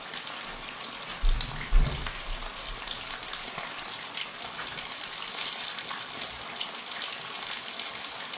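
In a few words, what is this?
frying fish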